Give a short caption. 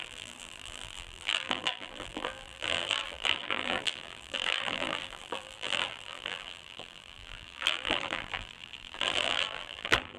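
Coal being shovelled and tipped into a steam locomotive's bunker: a long run of irregular crunching and clattering scrapes.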